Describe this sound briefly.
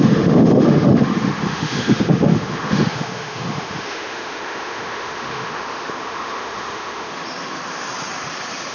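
Gusty wind buffeting the microphone in irregular low rumbling bursts.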